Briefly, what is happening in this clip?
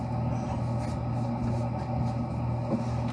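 Clunks and knocks of items and a drawer being handled in an open refrigerator.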